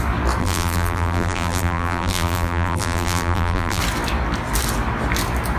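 Footsteps crunching on a fine gravel path at a walking pace, roughly two steps a second, over a steady low rumble.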